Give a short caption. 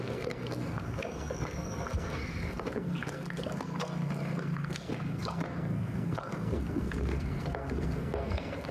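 A large mastiff-type dog chewing a whole roast chicken off the floor: wet smacking and slobbering, with many sharp cracks and crunches of bone.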